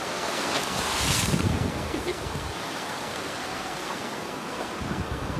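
Surf washing on a beach, with wind buffeting the microphone; a louder rush about one and a half seconds in.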